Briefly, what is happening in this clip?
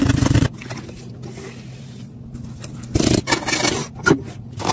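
A quick string of kitchen handling sounds: sharp clicks and taps of foil juice pouches and containers being handled and set down, rustling scrapes, and a metal spoon scraping in a glass jar of ground coffee.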